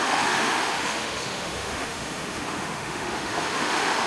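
Small waves breaking and washing up on a sandy beach. The surf swells, eases off in the middle, and swells again near the end.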